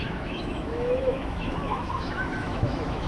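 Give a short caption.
Outdoor ambience with birds calling: a few short chirps and glides over a steady low background noise.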